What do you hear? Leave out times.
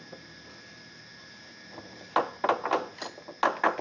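Irregular clusters of sharp metallic clicks and knocks as a Maruti Omni steering gearbox is handled and fitted up against the van's underbody.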